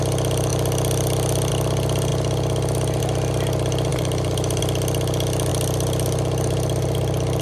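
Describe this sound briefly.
The engine of a 1987 Wood-Mizer LT40 portable sawmill runs steadily at an even speed.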